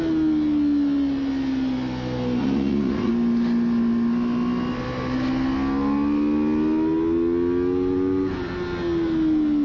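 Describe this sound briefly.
Motorcycle engine heard from onboard at track speed. Its pitch climbs steadily as it accelerates, drops sharply at gear changes, and sinks as it slows for the corners, several times over.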